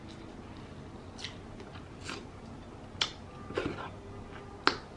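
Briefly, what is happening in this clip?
Boiled shrimp being peeled by hand and chewed close to the microphone: irregular sharp crackles and clicks of shell, a dozen or so, with soft chewing between.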